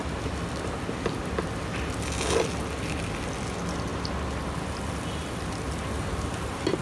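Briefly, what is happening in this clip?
Food sizzling steadily in hot oil in a frying pan.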